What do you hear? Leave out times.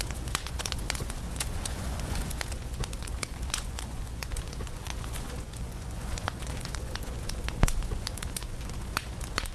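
Fire crackling: irregular sharp pops and snaps over a low steady rumble.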